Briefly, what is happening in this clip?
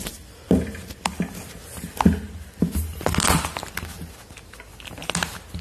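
Handling noise around a tilted-back sewing machine: scattered, irregular clicks, taps and rustles.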